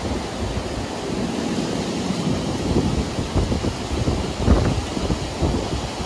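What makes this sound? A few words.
thunderstorm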